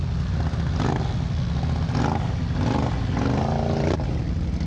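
Off-road vehicle engine running steadily with a deep, low rumble, with faint voices in the background.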